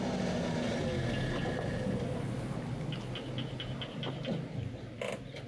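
Toyota car slowing down, its engine note falling in pitch and fading over the first two or three seconds, with a few short high ticks and clicks after it.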